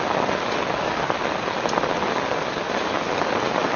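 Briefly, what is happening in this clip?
Steady monsoon rain falling, an even hiss of drops with no let-up. One sharp tap stands out late on.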